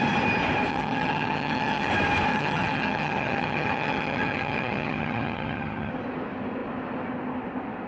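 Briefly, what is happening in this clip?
Double-stack intermodal container cars of a freight train rolling past.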